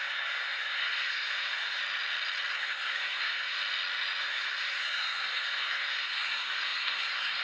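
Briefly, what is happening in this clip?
Drill Master 4-inch angle grinder running steadily at speed, its abrasive wheel grinding the steel edge bevel of a Schrade hatchet: a steady motor hum under a continuous, loud grinding hiss.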